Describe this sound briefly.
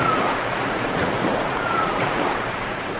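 Steady rush of waves washing on a shore.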